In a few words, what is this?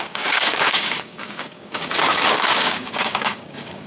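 plastic packaging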